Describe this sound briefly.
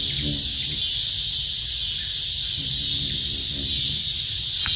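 Evening insect chorus, a steady high-pitched buzzing hiss of many crickets and other insects together.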